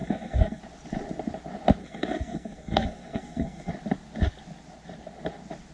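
FURminator deshedding tool raking through a fluffy Welsh corgi's thick coat: a run of short, irregular scratchy strokes, with a louder stroke about two seconds in.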